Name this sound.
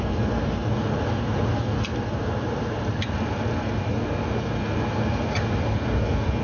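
oven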